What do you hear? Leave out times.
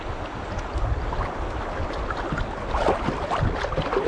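River water rushing and gurgling along a kayak's hull as it drifts through a shallow riffle, with scattered small splashes and a low rumble underneath.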